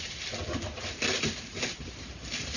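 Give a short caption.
Packaging being handled as a vinyl record is unwrapped from bubble wrap.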